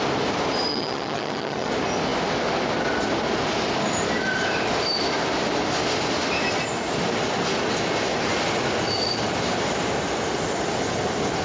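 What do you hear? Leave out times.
Long freight train of car-carrier wagons rolling past.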